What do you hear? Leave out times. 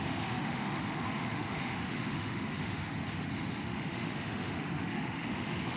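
Ocean surf breaking and washing up a sandy beach: a steady rushing noise.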